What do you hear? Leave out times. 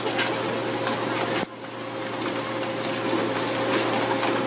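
Rushing, churning sea water along the side of a fishing boat, with a steady hum running under it and a few faint clicks.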